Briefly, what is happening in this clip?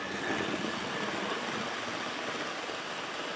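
OO gauge model Britannia locomotives and their coaches running on the layout's track: a steady whirring and rumbling of motors and wheels on rail.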